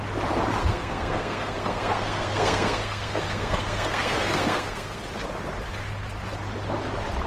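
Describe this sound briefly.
Shallow water lapping and splashing around a wading angler in small wavelets, with wind on the microphone and a steady low hum underneath.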